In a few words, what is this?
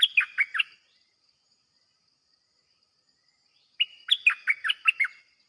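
bulbul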